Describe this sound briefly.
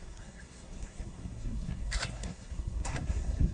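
Small splashes and sloshing of pond water as a hand and fishing line work the surface beside a wooden boat, in scattered short bursts.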